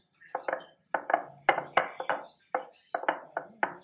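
Hands kneading soft yeast dough on a flour-dusted board: a repeated pressing, slapping stroke about three times a second, with sharp metallic clinks from bangles striking as the hands push down.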